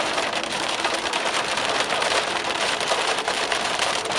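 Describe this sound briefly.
Heavy thunderstorm rain pelting a car's roof and windows, heard from inside the moving car: a dense, steady patter of countless drop impacts that grows slightly louder.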